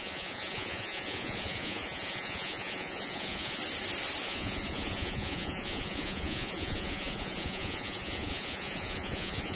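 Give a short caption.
Freight train of open-top wagons running through floodwater over the tracks: a steady, loud rush of water sprayed up by the wheels, mixed with the rumble of the wagons.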